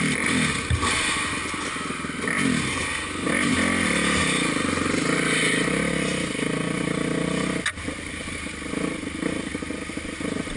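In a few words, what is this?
motorcycle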